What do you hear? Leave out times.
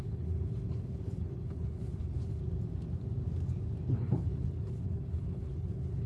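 Cabin noise of an Airbus A330-300 rolling out on the runway after landing: a loud, steady low rumble from the wheels and Rolls-Royce Trent 700 engines that eases slightly as the aircraft slows.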